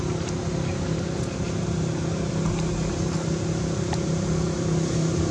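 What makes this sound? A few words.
vehicle engine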